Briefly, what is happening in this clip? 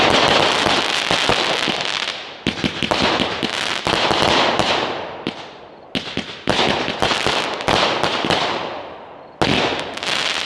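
Consumer fireworks going off in a dense volley.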